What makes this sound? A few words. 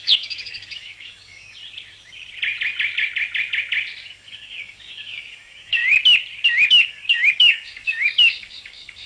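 bird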